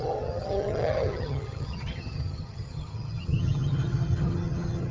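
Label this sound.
insects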